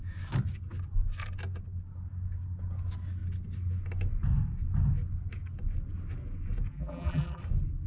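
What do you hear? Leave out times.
A power tool running in steady stretches.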